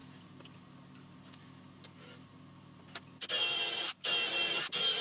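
Cordless drill boring a hole into a wooden board, starting about three and a half seconds in and running with brief stops. Before it starts, only a low steady hum.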